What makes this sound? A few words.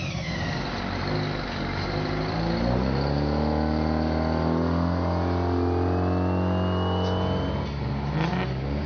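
diesel engine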